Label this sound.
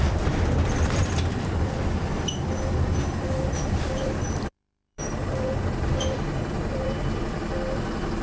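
bus engine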